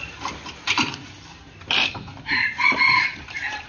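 A chicken calling in the background: one short call a little after the middle, with a few light knocks around it.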